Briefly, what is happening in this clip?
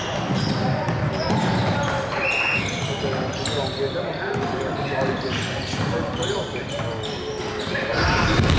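Live gym sound from a basketball game: a basketball bouncing on a hardwood court among players' and spectators' voices echoing in a large hall.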